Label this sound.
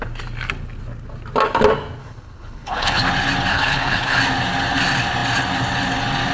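pistol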